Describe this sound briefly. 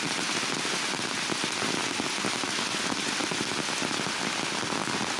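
Heavy rain falling steadily on leaves, a tree trunk and wet ground: a dense, even downpour hiss with close patter of drops.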